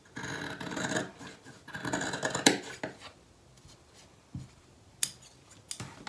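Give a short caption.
Fabric scissors snipping through two layers of cotton-linen panel with fused interfacing, cutting out corner squares in several runs of short snips with pauses between.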